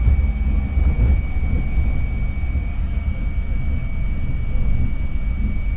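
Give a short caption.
Flight-deck noise of a jet airliner slowing on the landing rollout: a steady low rumble from the engines in reverse thrust and the wheels braking on the runway. A thin, steady high tone runs through it.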